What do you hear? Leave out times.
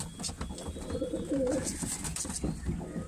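A flock of domestic pigeons cooing continuously, overlapping wavering calls, with scattered clicks of beaks pecking grain.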